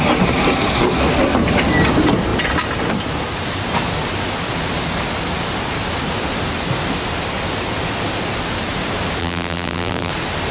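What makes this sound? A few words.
steam locomotive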